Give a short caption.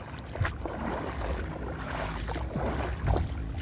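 Footsteps crunching and splashing over the wet coral rubble and mud of an exposed reef flat, with scattered short knocks and an uneven low rumble of wind on the microphone. A faint steady hum runs underneath.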